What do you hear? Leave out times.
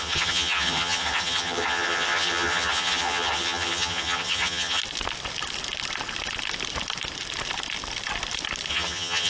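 Underwater crackling of a coral reef: a dense, steady fizz of sharp clicks and pops, heard through a camera's waterproof housing.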